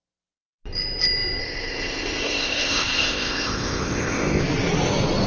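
After about a second of silence, a bicycle bell dings twice in quick succession and its ring fades over the next few seconds. A steady rumbling background noise starts with it.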